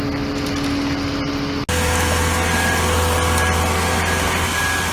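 A steady mechanical hum. About two seconds in it cuts to a boatyard travel lift's engine running with a deep, steady drone.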